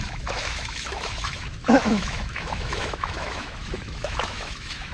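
Water splashing and trickling over a low rumble of wind on the microphone, with scattered small clicks; a brief voice-like cry about two seconds in is the loudest moment.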